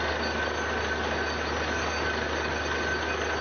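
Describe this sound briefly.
Truck-mounted borewell drilling rig running steadily while drilling is under way. It makes a loud, constant machine din, with a steady high whine over a low drone.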